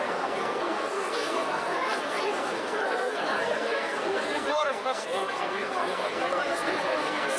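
Crowd chatter: many people talking at once, a steady dense babble of overlapping voices.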